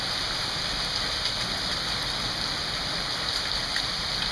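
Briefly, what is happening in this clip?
Steady downpour of rain falling on pavement and lawn in a hail storm.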